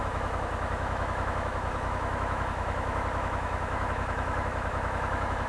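Honda Africa Twin's parallel-twin engine idling steadily at a standstill, a low even pulse.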